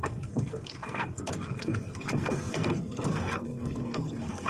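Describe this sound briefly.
Water splashing and dripping off a wet fishing net as it is hauled up out of the water, with irregular small splashes and drips throughout.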